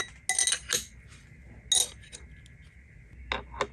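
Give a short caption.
Horizontal metal-cutting bandsaw cutting through steel bar stock.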